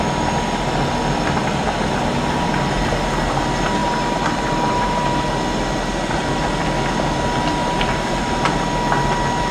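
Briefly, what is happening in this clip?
Steady rushing noise of a pot of spaghetti boiling hard on a gas stove, with a faint steady high tone.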